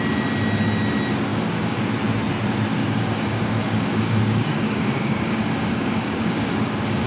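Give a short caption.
Bao Yuan Tong CNC laser cutting machine running while it cuts: a steady fan-like rush, with faint whines that rise and fall as the cutting head moves.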